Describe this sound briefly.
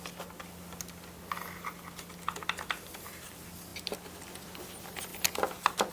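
Scattered light clicks and taps of hands handling motorcycle wiring and plastic connectors, in small clusters, over a steady low hum.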